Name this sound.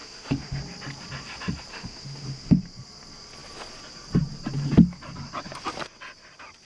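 dog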